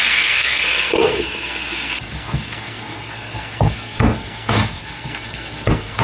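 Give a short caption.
Pork frying in a stainless steel pan on a gas stove.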